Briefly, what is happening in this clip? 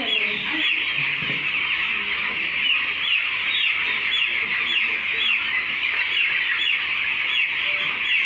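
A flock of hundreds of young broiler chickens peeping together without pause in a dense chorus of short, high, falling cheeps.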